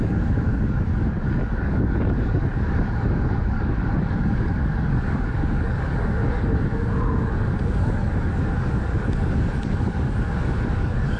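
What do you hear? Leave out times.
Steady wind buffeting on the microphone of a camera riding along on a racing bicycle at speed, with road and tyre noise underneath.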